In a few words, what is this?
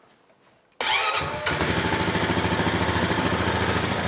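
ATV engine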